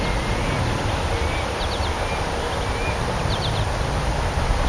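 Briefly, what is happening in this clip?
Outdoor ambience: a low background rumble.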